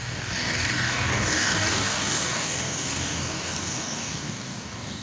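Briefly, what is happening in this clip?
Street traffic.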